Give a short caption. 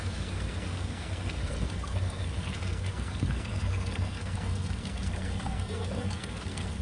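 Warm hot-spring water pouring and trickling out of a narrow rock cleft over the stones, a steady flow.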